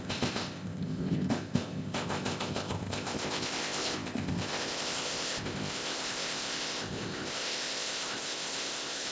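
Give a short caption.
Modified Hindustan Contessa's carburetted engine running roughly.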